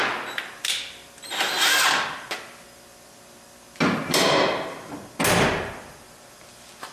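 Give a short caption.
Hand work on a pickup's front end while the headlights and grille are fitted.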